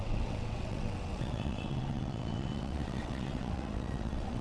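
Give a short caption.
Motorcycle running through city traffic, a steady low engine and road rumble with wind noise.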